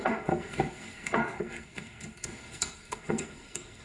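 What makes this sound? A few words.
spoon and bowl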